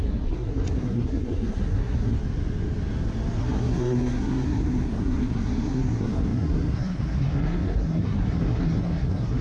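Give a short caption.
Strong wind rushing over the microphone, with an engine's tone coming through.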